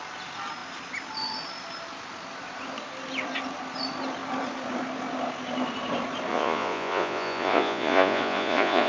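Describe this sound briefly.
A vehicle passing.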